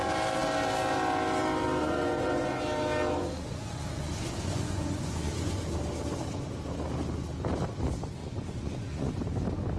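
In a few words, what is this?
train horn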